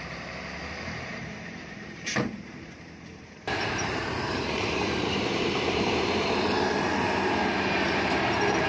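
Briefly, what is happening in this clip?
Crawler bulldozer working: a steady engine with high squealing from its steel tracks.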